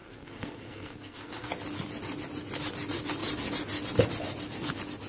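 Red felt-tip marker scribbling quickly back and forth on tissue paper, colouring in a paper heart: a rapid run of scratchy strokes, several a second, that builds up after a second or so and eases off near the end.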